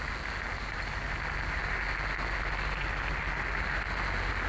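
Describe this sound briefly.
Bicycle tyres rolling over a fine gravel towpath: a steady crackling hiss with a low rumble.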